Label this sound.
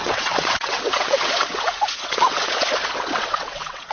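water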